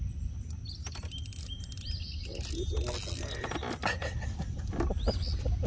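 Spinning fishing reel clicking irregularly under load as a hooked channel catfish is played on the rod, over a low steady rumble.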